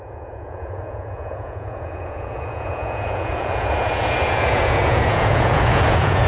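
Aircraft engine noise that grows steadily louder over several seconds: a dense rushing sound with a faint high whine slowly falling in pitch.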